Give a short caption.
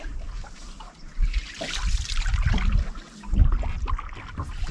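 Wooden canoe paddle stroking through lake water: repeated swishes of the blade, with water trickling and dripping off it between strokes.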